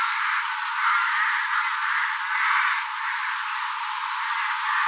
Randers NØ, Randers, Danmark - Crows nesting
Here the crows nest and there are hundreds, making a nice show
Randers NØ, Denmark